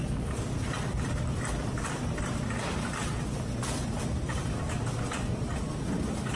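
Shopping cart rolling through a store, its wheels and wire basket rattling with many irregular clicks and clacks over a steady low hum.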